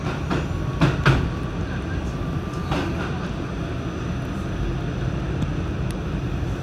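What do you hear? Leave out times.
Pullman Standard R46 subway car running at speed through a station on board.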